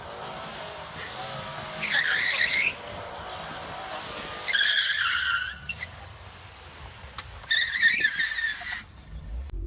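Subaru WRX's turbocharged flat-four engine running hard as the car slides on grass and dirt, with three short bursts of tyre skidding about 1.9, 4.5 and 7.5 seconds in. About two-thirds through, the sound switches to inside the cabin: a low engine drone rising in pitch as the car accelerates.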